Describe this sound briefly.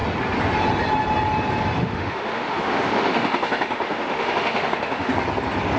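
Express passenger train coaches passing close by at speed: a loud, continuous rumble and rattle of wheels on rails, with a rhythmic clickety-clack as the bogies cross rail joints.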